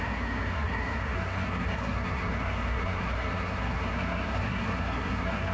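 Steady low electric hum with a faint hiss from a small motor running without change, with a couple of faint light clicks as eggs are handled.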